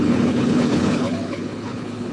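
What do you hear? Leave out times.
4x4 off-road vehicle's engine running steadily.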